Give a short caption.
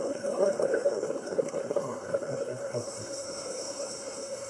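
Scuba diver breathing through a regulator underwater: steady bubbling.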